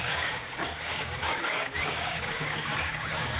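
Electric RC buggy motors whining as the cars speed past on a dirt track, with a rising whine at the start and a few sharp clacks. A steady low hum runs underneath.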